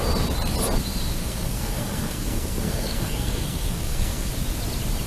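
Outdoor lakeside ambience: a steady low rumble of wind on the microphone, with a faint short bird chirp about three seconds in.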